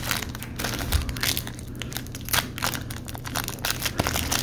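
Foil wrapper of a Pokémon Astral Radiance booster pack crinkling and tearing as it is handled and opened by hand, in a dense run of irregular crackles.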